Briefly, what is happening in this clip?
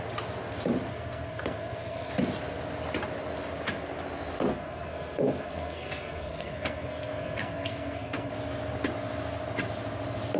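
A wooden pestle pounding boiled cassava and plantain into fufu in a mortar.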